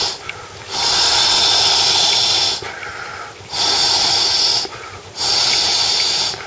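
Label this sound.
mouth inflation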